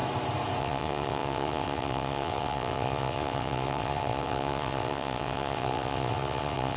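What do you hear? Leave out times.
Bottle washing machine running with a steady mechanical hum that holds an even level throughout.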